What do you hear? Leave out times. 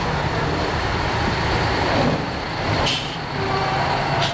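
Heavy diesel truck engines running.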